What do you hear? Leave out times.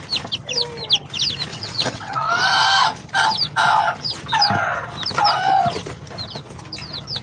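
A brood of day-old chicks (İspenç, Brahma, bantam Cochin and Sultan) peeping constantly in quick, high, overlapping chirps.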